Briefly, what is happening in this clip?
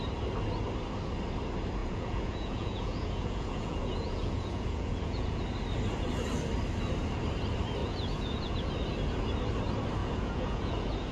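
Small birds chirping, many short high calls scattered throughout, over a steady low rumble of outdoor background noise.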